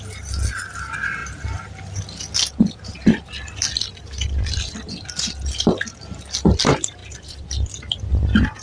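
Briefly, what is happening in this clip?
A hand rubbing and scrubbing the wet shell of a full-face motorcycle helmet under water running from a hose, making irregular knocks and scraping with some splashing.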